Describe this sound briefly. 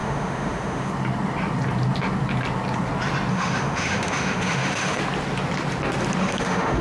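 A cat eating slowly from a plate.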